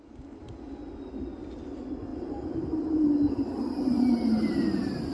Soundscapes > Urban
final tram 32
finland, tram, hervanta